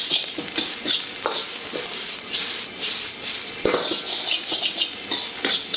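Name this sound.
wok stir-frying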